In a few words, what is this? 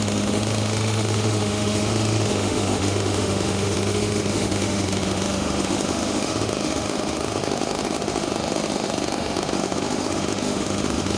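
model engine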